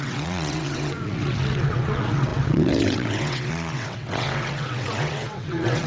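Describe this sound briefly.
Motocross bike engine revving up and down again and again as the throttle is opened and shut.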